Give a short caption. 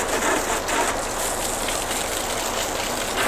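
Steady hiss and spatter of a hose's water jet spraying against a truck's cab and bumper.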